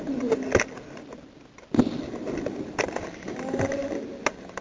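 Four sharp cracks, scattered about a second apart, the loudest about two seconds in, over shuffling movement noise.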